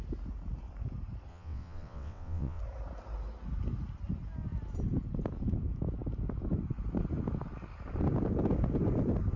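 Wind buffeting an outdoor microphone: a loud, gusting low rumble, louder near the end.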